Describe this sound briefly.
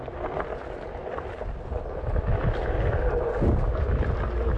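A Onewheel electric board rolling along a gravel trail: the hub motor's whine wavers with speed over the crunch of the tyre on gravel.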